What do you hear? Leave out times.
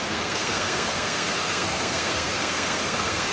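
Waterfall cascading over mossy rock into a pool.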